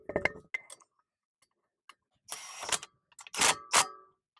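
Cordless impact wrench tightening a car wheel's lug nuts in a few short bursts, after metal clinks of the lug nuts being threaded on by hand in the first second.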